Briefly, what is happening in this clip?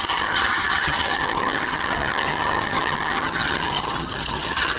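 Insects calling in a steady, high, continuous drone.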